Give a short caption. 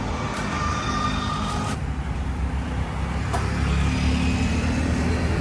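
Road traffic: a motor vehicle's engine running close by.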